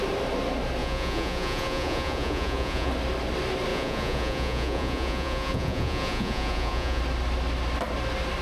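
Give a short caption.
Semi truck running: a steady low drone with a couple of steady tones over it.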